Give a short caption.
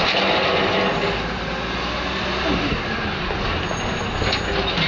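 Automated side-loader garbage truck at work: the diesel engine runs steadily while the hydraulic arm grabs, lifts and empties wheeled trash carts into the hopper, in repeated stretches of clanking and clatter. Sharp bangs of carts and metal come now and then.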